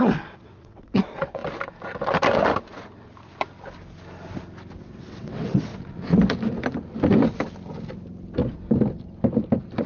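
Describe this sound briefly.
Scattered knocks, clunks and rattles as gear is handled in and around a pickup truck's bed, with a storage lid being lifted.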